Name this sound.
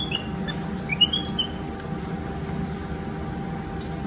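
monkey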